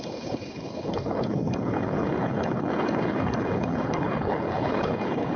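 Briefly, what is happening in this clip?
Wind rushing and buffeting over the microphone of a moving motorcycle, a dense steady rumble.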